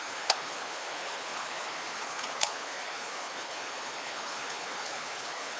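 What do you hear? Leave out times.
Steady rush of a fast stream current pouring over rock.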